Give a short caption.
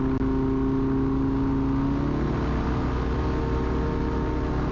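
Light aircraft's Rotax engine and propeller running at high power, loud and steady.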